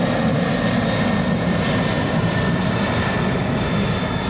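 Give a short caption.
Boeing 747-400's four turbofan engines at climb thrust just after takeoff.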